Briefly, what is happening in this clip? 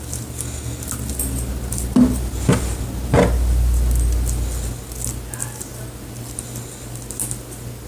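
Homemade slime being worked and stretched by hand, with scattered small sticky clicks and squelches.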